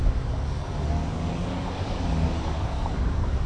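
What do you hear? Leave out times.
Steady low rumble of a car driving at low speed, picked up by a camera mounted on the car's roof, with wind buffeting the microphone.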